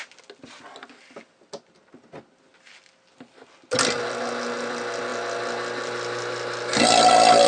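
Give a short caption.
Electric vacuum pump being test run on its new power cord: a few small clicks as it is plugged in and switched on.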